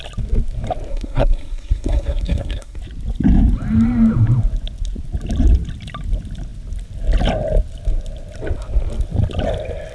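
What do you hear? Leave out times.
Muffled underwater sound picked up through a camera housing: water rushing and gurgling around it as the diver moves.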